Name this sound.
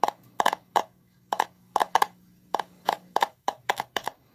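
voice amplifier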